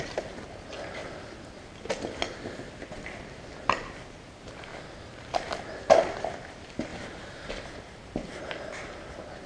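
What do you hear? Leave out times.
Footsteps crunching over grit and debris on a concrete floor, irregular steps with scattered sharp crunches.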